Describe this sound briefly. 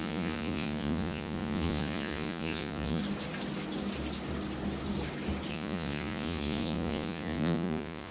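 Tap water running from a faucet into a stainless steel sink, splashing over hands rubbed together as they are rinsed.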